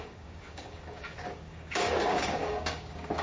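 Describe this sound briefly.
Wiring and circuit boards being pulled and cut off a CRT television's picture tube: irregular clicks, snaps and rattles of wire and plastic chassis.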